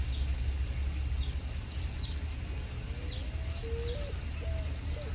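Steady low outdoor rumble with faint high chirps recurring about once a second; from about two and a half seconds in, a bird calls a run of short, low, whistled notes, several of them in quick succession.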